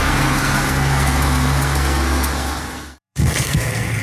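Car cabin noise: a steady low engine and road drone heard from inside the vehicle, fading out about three seconds in. After a moment of silence comes a sudden loud hit.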